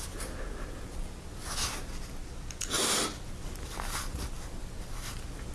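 A man sniffling through congested sinuses: a faint sniff about one and a half seconds in, then one short, sharp, loud sniff about a second later.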